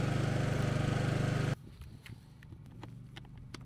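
Westinghouse dual-fuel inverter generator's small engine running steadily with an even rhythmic beat. It cuts off abruptly a little under two seconds in, leaving faint ticks and clicks.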